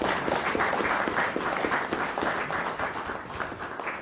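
Applause from a small audience, many hands clapping at once, thinning out near the end.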